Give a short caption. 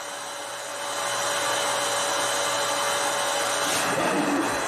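Electric balloon inflator blowing steadily into latex balloons.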